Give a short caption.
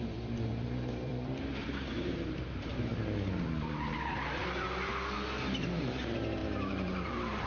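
Rally cars powering through a loose-gravel corner one after another, their engines revving up and down through gear changes.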